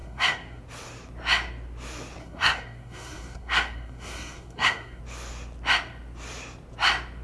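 A woman's sharp breaths out, seven in a row about one a second, in time with her tricep dips: hard breathing from a high-intensity workout.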